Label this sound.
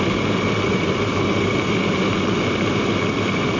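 blender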